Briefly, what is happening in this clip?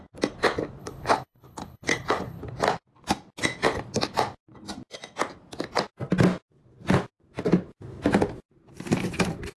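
Hands handling plastic food-storage containers and packaging while restocking a fridge: a quick, uneven run of taps, clicks and knocks as containers and lids are set down, with short stretches of rustling.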